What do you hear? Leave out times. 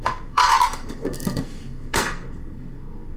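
Cardboard boxes and card packaging being handled by hand: irregular rustling with scattered knocks and taps.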